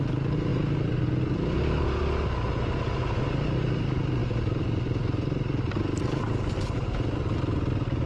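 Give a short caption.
Yamaha WR250F dirt bike's single-cylinder four-stroke engine running under way on a rough forest track, the revs rising and falling as the throttle is opened and closed.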